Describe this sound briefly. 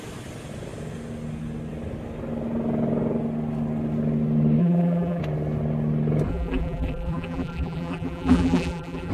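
Car heard from inside the cabin while being driven.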